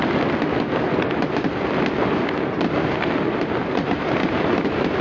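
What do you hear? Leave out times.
Large fireworks display: a dense, continuous barrage of shell bursts and crackling.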